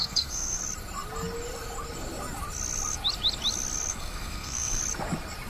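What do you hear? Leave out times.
Outdoor wildlife soundscape.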